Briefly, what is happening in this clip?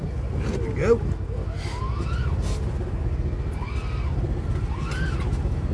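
Side-by-side UTV engine running as it drives slowly down a steep dirt trail.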